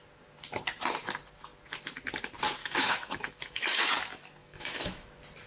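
A Panini sticker packet being torn open and its wrapper crinkled by hand: irregular crackles and rustles, loudest around three to four seconds in.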